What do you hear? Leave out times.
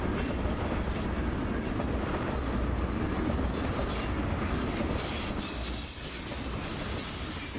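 Freight train of loaded tank cars rolling past close by: a loud, steady rumble of steel wheels on rail with repeated clacks over the rail joints. High-pitched wheel squeal comes and goes as the wheels work around the curve.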